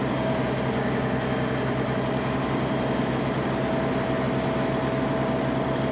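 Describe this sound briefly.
Heavy diesel engine running steadily close to the microphone: a low, even pulsing with a steady high whine over it.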